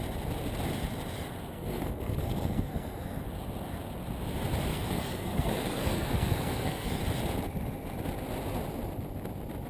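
Wind buffeting on the microphone of a camera moving along a road: a loud, dense, low noise that swells and dips, with no clear engine tone.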